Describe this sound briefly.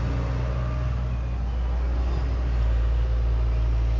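Excavator's diesel engine running steadily.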